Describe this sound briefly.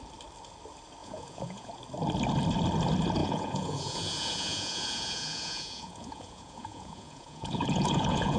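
Scuba diver breathing underwater through a regulator: hissing inhales alternating with louder, bubbling exhales, about five slow breaths.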